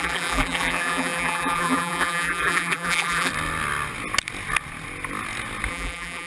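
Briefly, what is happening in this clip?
Motocross bike engine, heard from a camera mounted on the bike, revving up and falling back again and again as it is ridden round the dirt track, with a few sharp knocks over bumps and landings.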